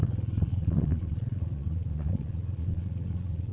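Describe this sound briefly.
Steady low rumble of a vehicle's engine and tyres while driving along a paved road.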